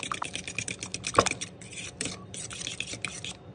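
A fork beating egg wash in a stainless steel mixing bowl: rapid, rhythmic clicking of the tines against the metal and sloshing of the liquid, with one louder clack a little under one and a half seconds in. It stops near the end.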